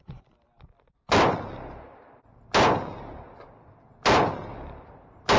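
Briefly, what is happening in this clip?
An M1 Garand rifle firing .30-06 M2 ball ammunition.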